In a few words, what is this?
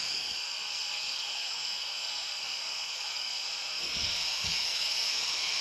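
hiss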